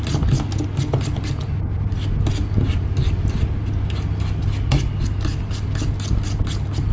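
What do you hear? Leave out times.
Utensil stirring batter of mashed banana and egg in a ceramic bowl, scraping and clicking against the bowl in quick, regular strokes, with a steady low hum underneath.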